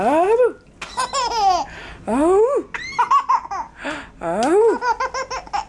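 A baby's belly laughter in three bouts, about two seconds apart, each a rising whoop breaking into quick ha-ha-ha pulses, as a blanket is swung over his face in a game of peekaboo.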